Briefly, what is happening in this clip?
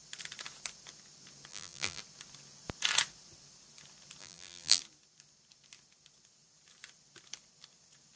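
Plastic pieces of a four-layer Super Square star-mix twisty puzzle clicking and clacking as its layers are turned, in irregular sharp clicks with a few louder snaps.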